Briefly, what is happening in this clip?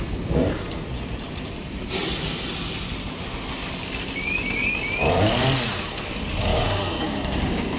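Fire hose spraying water onto charred wooden garden sheds, a steady rush of water with scattered knocks and clatter. The firefighters are dousing the burnt remains to cool them after the fire.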